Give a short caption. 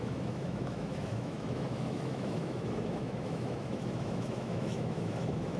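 Outboard boat engines running steadily under the rush of waves and spray from the hulls, with wind on the microphone.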